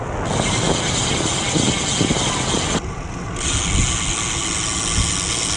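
Rear freehub of a road bike buzzing steadily as the bike coasts, with wind and tyre noise underneath. The buzz drops out for about half a second about three seconds in, then resumes.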